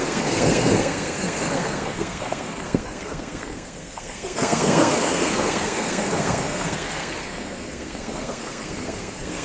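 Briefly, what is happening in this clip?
Small sea waves breaking and washing up a pebble beach.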